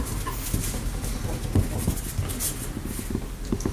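Boston terrier puppies playing with plush toys on carpet: irregular scuffling and soft knocks, the loudest about two seconds in, with a couple of faint little puppy noises near the start.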